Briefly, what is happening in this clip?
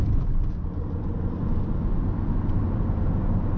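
Cabin sound of a Mini One R50's 1.6-litre four-cylinder petrol engine driving the car through its five-speed manual gearbox, with road noise.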